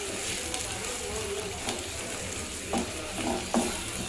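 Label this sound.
frying food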